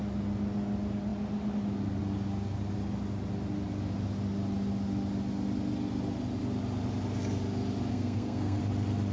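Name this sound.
machine hum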